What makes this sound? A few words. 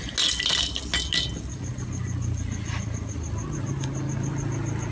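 spatula on wok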